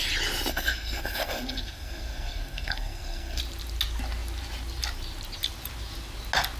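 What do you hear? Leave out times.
A person eating noodles from a wok: chewing and slurping, with several sharp clinks of a metal spoon against the pan.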